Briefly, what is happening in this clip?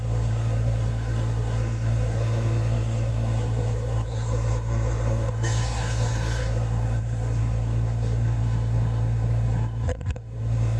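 Skid-steer loader's engine running steadily, heard from inside the cab while it works hay bales, with a loud low hum.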